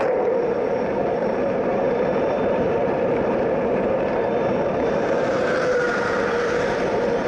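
Steady rush of wind and road noise from riding along a highway shoulder beside a rolling freight train. About five and a half seconds in, a tractor-trailer passes, its tone dropping slightly as it goes by.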